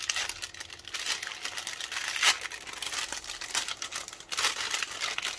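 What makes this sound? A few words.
paper envelope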